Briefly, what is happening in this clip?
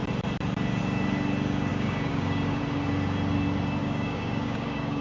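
Steady road traffic noise, a continuous low rumble.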